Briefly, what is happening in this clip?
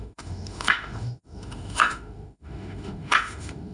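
Knife cutting shallots and garlic on a wooden cutting board.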